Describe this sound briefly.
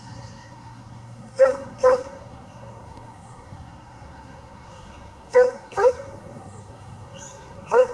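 A dog barking in pairs.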